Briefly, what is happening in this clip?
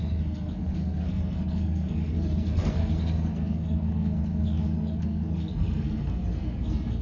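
Blue Bird Vision school bus under way, heard from inside the passenger cabin.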